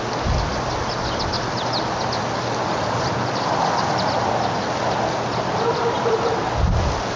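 Outdoor ambience: a steady background hiss with small birds chirping in a quick run of short, high notes through the first half, and low wind rumbles on the microphone near the end.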